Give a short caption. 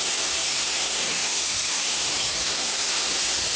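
Waterfall: the steady, even rush of falling water.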